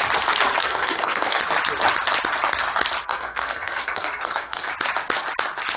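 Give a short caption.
Audience applause: many hands clapping, thinning out and fading.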